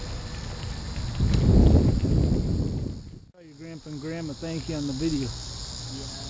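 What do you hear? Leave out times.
Wind rumbling on the microphone of a camera riding along on a bicycle, mixed with tyre and road noise.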